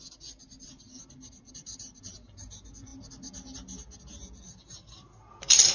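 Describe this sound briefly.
Coloured pencil scribbling on paper in rapid, soft, short strokes, shading in a drawing.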